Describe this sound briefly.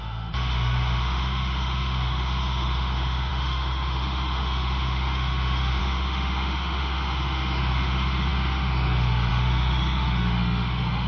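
Kubota M6040 SU tractor's diesel engine running steadily under load as its front blade pushes soil.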